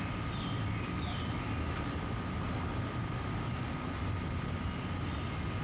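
A steady low mechanical rumble with a faint, constant high tone running through it. A few short, falling chirps come near the start.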